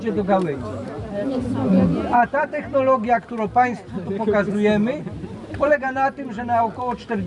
Poczopek, Silvarium, Polska - Opowieść o soku brzozowym
województwo podlaskie, Polska, European Union, 20 April 2013